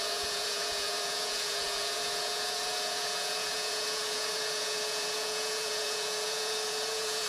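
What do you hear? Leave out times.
A few clicks and knocks of handling.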